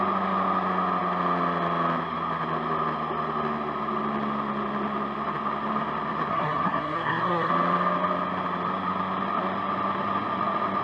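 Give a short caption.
BMW S1000RR's inline-four engine running under a riding load, over a steady rushing noise.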